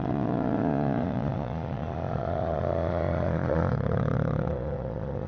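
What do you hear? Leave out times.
Motorcycle engines running while riding: the pitch rises as they accelerate and drops at each gear change.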